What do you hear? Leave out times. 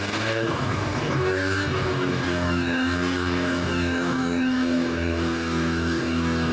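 Freshly rebuilt rotary engine running on a test stand on an untuned, problem Carter carburetor.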